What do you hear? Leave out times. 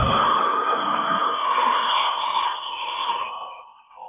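A person snoring.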